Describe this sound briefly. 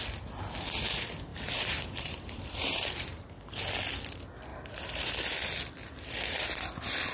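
Footsteps crunching through a thick layer of dry fallen leaves, one crackling step after another at walking pace.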